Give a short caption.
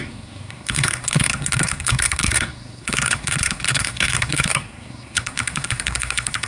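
Fast typing on a 60% mechanical keyboard with an aluminium case and plate, fitted with Kailh BOX Jade clicky switches: a rapid, dense stream of sharp clicks, quite loud and high-pitched.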